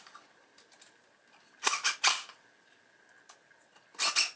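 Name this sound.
drill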